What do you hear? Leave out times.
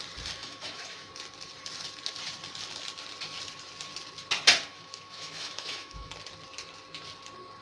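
Egg omelette frying in oil in a pan, a steady irregular crackle and spatter.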